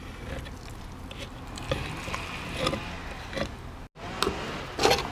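A flat stick stirring thick coal tar epoxy primer in a metal paint can, giving irregular scrapes, clacks and wet sticky sounds. A short louder cluster near the end after a brief break.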